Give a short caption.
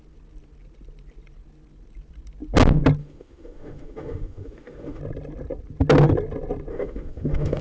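Underwater sound through a speargun-mounted camera.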